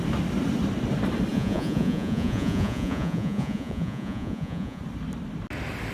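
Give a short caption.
A freight train of empty double-deck car-carrier wagons rolling past close by.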